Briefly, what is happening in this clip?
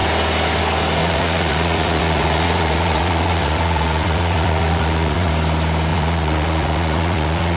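TimberKing 2000 band sawmill running at high throttle, a steady engine drone under a bright hiss as the saw head travels along an eastern red cedar log.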